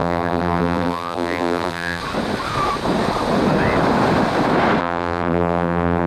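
Wind rushing over the microphone of a paraglider pilot's camera in flight, a steady, gusting rush that swells near the end.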